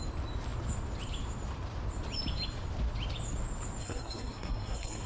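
A walker's footsteps on an earth towpath, with small birds chirping a few times.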